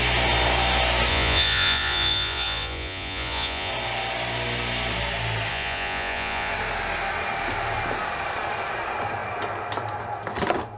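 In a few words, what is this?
table saw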